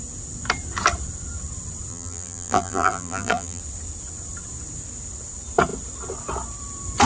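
A steady high-pitched insect drone runs throughout, broken by scattered clicks and knocks as a 5-round magazine for a GForce GF99 12-gauge shotgun is handled and fitted into the magazine well. Near the end comes a sharp, louder knock as the magazine is tapped in.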